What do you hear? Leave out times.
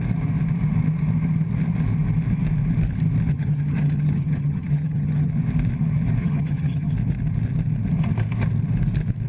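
Loud, steady wind rumble on the microphone of a GoPro mounted on a road bike's handlebars, riding at race speed in a pack.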